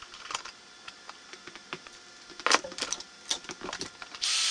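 Light clicks and taps of small tools and wires being handled on a workbench, then, about four and a half seconds in, a heat gun switched on, its fan running with a steady hiss and a faint high whine.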